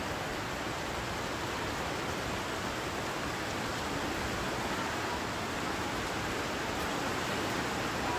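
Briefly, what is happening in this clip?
Heavy rain pouring down during a storm: a steady, dense hiss.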